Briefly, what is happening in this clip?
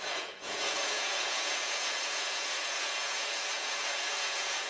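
A sharpening stone being lapped flat, rubbed with loose lapping grit.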